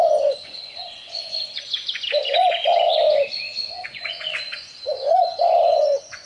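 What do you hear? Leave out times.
Birdsong.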